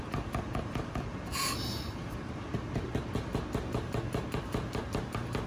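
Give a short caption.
Chinese cleaver rapidly thin-slicing garlic cloves on a cutting board.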